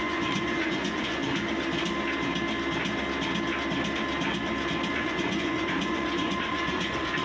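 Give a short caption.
A 26 hp Hussain Company 'kala engine', a single-cylinder stationary diesel, running steadily with an even, rhythmic mechanical clatter.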